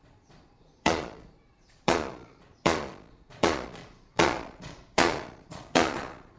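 A run of about nine hard knocks, a little under a second apart, starting about a second in, each ringing out briefly under the slab: blows at the foot of bamboo shoring props to knock them loose as the formwork is stripped.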